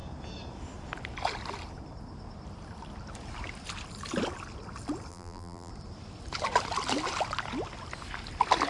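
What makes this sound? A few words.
fish splashing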